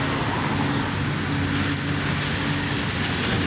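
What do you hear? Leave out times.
A heavy engine running steadily over a background of street noise.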